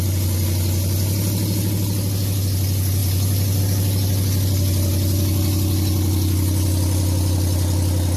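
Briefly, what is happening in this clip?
Dodge Challenger's engine idling steadily, heard from inside the cabin, with a strong low hum.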